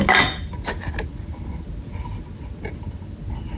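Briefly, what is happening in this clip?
Wooden camera frame parts and a cardboard template being handled and fitted together on a workbench.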